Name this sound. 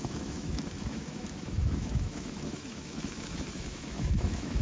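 wind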